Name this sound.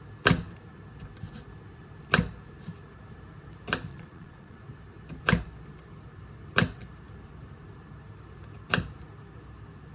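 knocks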